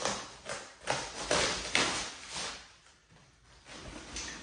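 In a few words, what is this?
plastic wrap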